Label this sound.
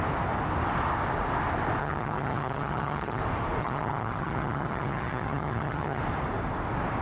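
ambient noise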